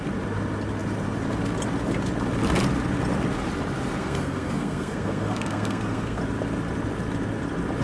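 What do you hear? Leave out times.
Land Rover Defender engine running at low speed on a rough dirt track, its pitch shifting as it works, with occasional sharp knocks as the vehicle goes over bumps.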